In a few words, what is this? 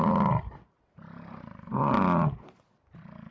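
cattle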